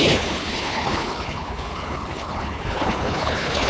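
Wind rushing over the microphone of a moving vehicle, over a low rumble, with two louder gusts, one right at the start and one near the end.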